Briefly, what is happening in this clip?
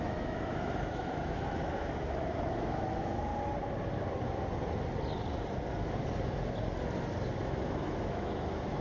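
Go-kart motor heard from on board at racing speed, its pitch rising and falling over and over as the kart speeds up and slows.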